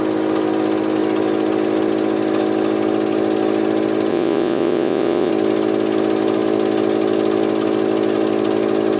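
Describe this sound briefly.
Super 8 film projector running, a steady motor hum and whir with no change in pitch.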